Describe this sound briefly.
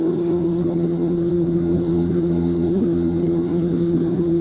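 Cabin drone of a Bombardier Dash-8 Q400 turboprop in flight: its two Pratt & Whitney PW150A engines and six-bladed propellers make a steady hum.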